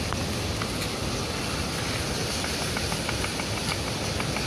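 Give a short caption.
Eggs frying in a pan over a wood fire: a steady sizzle.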